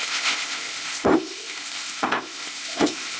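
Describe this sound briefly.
Oladyi (thick pancakes) sizzling steadily in a frying pan.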